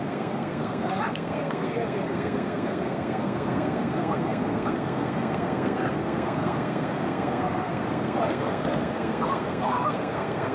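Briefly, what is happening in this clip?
Steady wash of ocean surf and wind on the beach, with scattered voices of people calling out and chattering over it.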